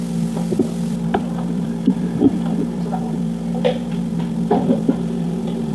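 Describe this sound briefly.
Aluminium foil crinkling and clinking on a plate as baked potatoes are unwrapped and handled. A steady low appliance hum runs underneath.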